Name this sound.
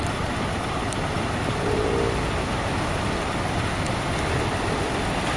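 truck engine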